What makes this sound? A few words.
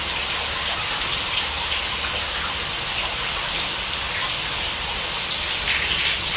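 shower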